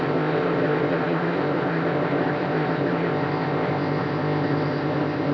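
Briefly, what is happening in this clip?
Electric motor and propeller hum of an RC airship picked up by its onboard camera: a steady, constant-pitch drone with several held tones over it.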